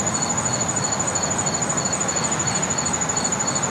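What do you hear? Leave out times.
Crickets chirping.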